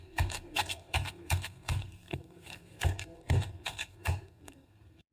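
A wooden pestle pounding a wet paste of prahok, smoked fish and chilies in a terracotta mortar, with about two to three dull knocks a second. The knocks stop about four seconds in. This is the blending stage, where the ingredients are pounded together.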